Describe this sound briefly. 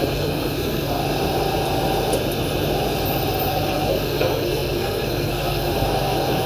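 Machining-centre spindle rigid-tapping a row of holes with a tap in a rigid holder, its speed synchronised with the feed. A steady machine hum and hiss runs throughout.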